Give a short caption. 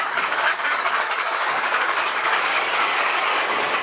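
Big Thunder Mountain Railroad mine-train roller coaster running along its track at speed: a steady, dense clatter of the cars and wheels with many sharp clacks.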